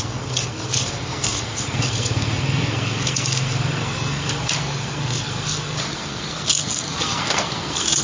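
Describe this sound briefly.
Fresh herbs and spinach being picked over by hand.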